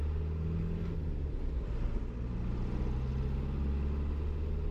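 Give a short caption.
Cummins 4BT four-cylinder turbo-diesel in a Ford Ranger, heard from inside the cab as the truck is driven through the gears of its manual transmission.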